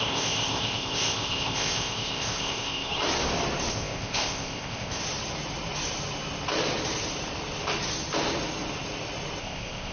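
A hand-held pneumatic tool on an air hose releases about a dozen short hisses of compressed air, each under half a second, a few of them opening with a sharp knock.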